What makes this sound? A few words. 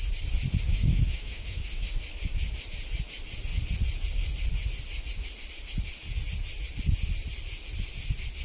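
cicada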